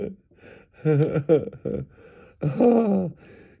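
A man laughing in a few short bursts, with gasps of breath between them.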